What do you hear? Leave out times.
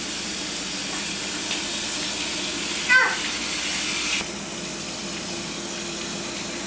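Garden hose spraying water onto a wet concrete patio, a steady hiss.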